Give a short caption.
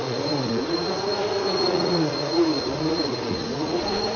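Bagless upright vacuum cleaner running on carpet.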